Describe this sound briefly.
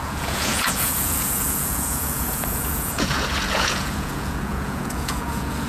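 Casting a bottom-fishing rod: a sharp swish.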